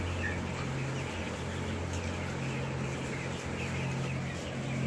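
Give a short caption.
A large flock of broiler chickens clucking and chirping, many short scattered calls over a steady low hum.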